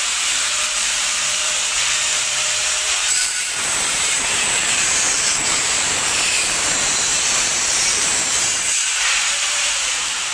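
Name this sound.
power tool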